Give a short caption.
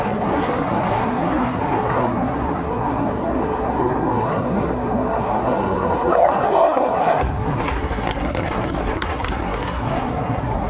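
Building implosion: a rapid run of demolition explosive charges cracking through a concrete and steel building, mixed with crowd voices and shouts.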